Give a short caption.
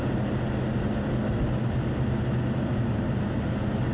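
A car cruising along a highway, heard from inside the cabin: steady road noise from the tyres with a low, even engine hum.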